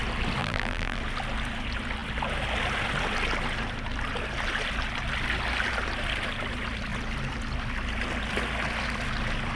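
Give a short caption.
Boat engine running steadily under loud rushing and splashing water along the hull.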